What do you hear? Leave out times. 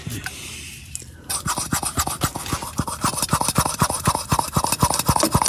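Brake bleeding with a handheld vacuum pump: a rapid, scratchy run of clicks from the pump being worked, with air and old brake fluid drawn from the loosened caliper bleeder into the catch bottle.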